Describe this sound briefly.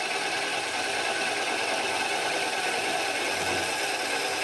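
Sieg SX2P mini mill spindle running up and a 16 mm end mill taking a light 7-thou finishing cut across the port face of a steam engine cylinder casting at 600 RPM: a steady whine of motor and gears mixed with the cutter's grinding noise.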